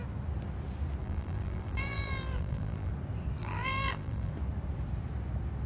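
Long-haired ginger cat meowing: two short meows, about two and four seconds in, with the tail end of an earlier meow at the very start.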